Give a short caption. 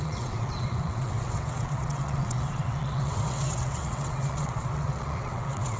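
Outdoor background with a steady low rumble and light rustling.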